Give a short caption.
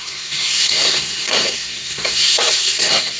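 Food deep-frying in a wok of hot oil, sizzling steadily, while a metal spatula repeatedly scrapes and knocks against the wok as the pieces are stirred.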